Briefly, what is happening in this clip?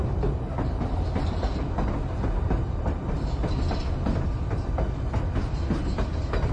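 Narrow-gauge White Pass and Yukon Route passenger train running, heard from on board: a steady low rumble with frequent irregular clicks and knocks from the wheels on the track.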